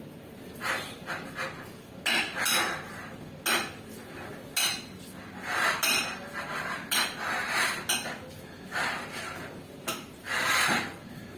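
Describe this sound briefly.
A metal tablespoon stirring grated carrot salad with mayonnaise in a plate: irregular clinks and scrapes of the spoon against the plate.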